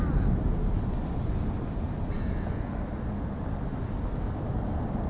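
Steady outdoor city-square background noise with a deep low rumble, and a short high chirping call right at the start.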